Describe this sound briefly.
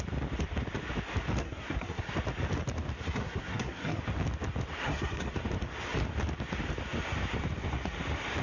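Passenger train running along the track: a steady loud rumble with dense rapid clatter, and wind buffeting the microphone.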